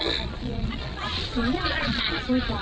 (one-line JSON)
{"title": "Kaohsiung International Airport, Taiwan - In the cabin", "date": "2014-11-02 13:35:00", "description": "In the cabin", "latitude": "22.57", "longitude": "120.34", "altitude": "12", "timezone": "Asia/Taipei"}